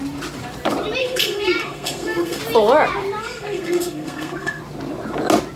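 A young child's voice making wordless sounds, wavering up and down in pitch, with a single sharp knock about five seconds in, the loudest sound.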